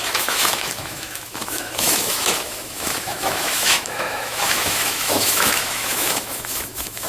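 The fabric of a pop-up hunting blind rustling and crinkling as it is pulled open and unfolded, with a few light knocks.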